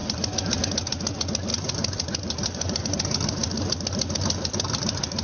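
Motorcycle engine idling steadily, with a rapid, even pulse.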